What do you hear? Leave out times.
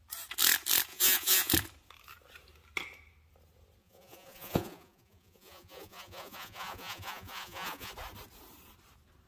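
Microfiber cloth rubbed back and forth over a car's interior door panel in quick, repeated wiping strokes. The strokes come in spells.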